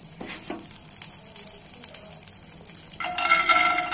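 Oil crackling faintly as it heats in a nonstick frying pan. About three seconds in, peanuts are poured from a steel bowl and clatter into the pan, with a metallic ringing.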